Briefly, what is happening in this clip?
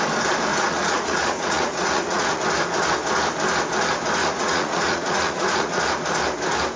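5-inch gauge model GWR pannier tank locomotive running on compressed air on a rolling road.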